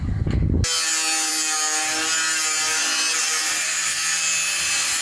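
Angle grinder cutting through corrugated steel sheet: a loud, steady, high whine with a hissing edge that starts abruptly about half a second in and holds to the end. Before it there is low rumbling noise.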